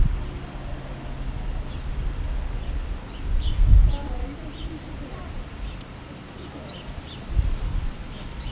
Soundscapes > Nature
Daytime ambient sounds with birds
bird, birds, nature, field-recording